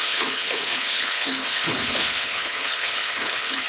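Chopped onions, green chillies and curry leaves sizzling steadily in hot coconut oil in a steel pan, stirred with a wooden spatula with a few faint scrapes: onions being sautéed until soft.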